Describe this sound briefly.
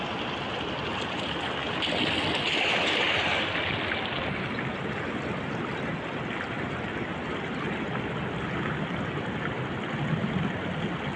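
Steady rushing of a shallow river flowing over stones.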